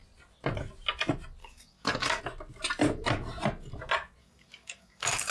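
Plastic cutting plates and an embossing folder being slid out of a hand-cranked die-cutting and embossing machine and handled, with irregular clacks and scrapes. A louder scrape comes near the end.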